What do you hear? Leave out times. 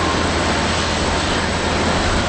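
Airbus A350-900 airliner taxiing, its Rolls-Royce Trent XWB jet engines giving a steady rush of jet noise with a thin high whine over it.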